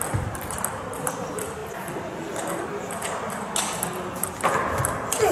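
Table tennis rally: the ball clicking sharply off the bats and the table in quick succession, with a short falling squeak near the end.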